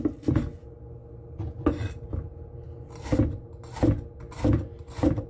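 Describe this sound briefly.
Kitchen knife slicing a bitter melon on a wooden cutting board.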